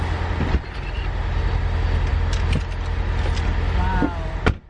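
Steady low rumble of idling vehicle engines coming in through an open car door, with a few knocks, then a loud thud about four and a half seconds in as the car door shuts, after which the rumble is much quieter.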